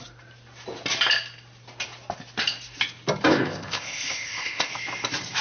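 Hand tools clinking and tapping on steel as the last nut is worked off the transfer-case mounting: a run of sharp, irregular metallic clinks, with a short steadier rasp near the middle.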